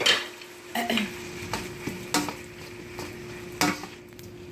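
Chicken, cabbage and onions sizzling in a wok as they are tossed with two wooden spoons, the spoons scraping and knocking against the pan in strokes about every three quarters of a second.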